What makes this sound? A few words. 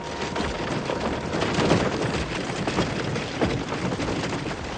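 gunfire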